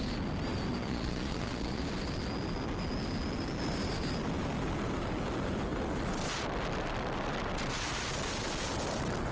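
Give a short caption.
Loud, steady rush of wind buffeting the microphone, with road noise from a moving car.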